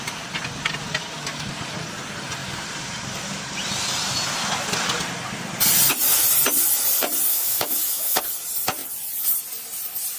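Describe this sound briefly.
A steady low mechanical hum.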